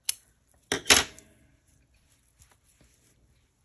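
Scissors snipping off yarn ends: one sharp click, then two more about a second later, the last with a short metallic clatter, followed by faint handling ticks.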